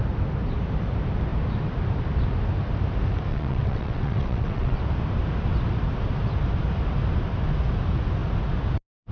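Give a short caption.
Steady rushing roar of the upper Niagara River rapids, with a strong low rumble.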